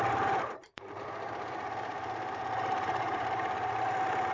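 Overlock machine (serger) running steadily as it stitches and trims the edge of the fabric. It stops briefly about a second in, with a click, then starts again and runs on.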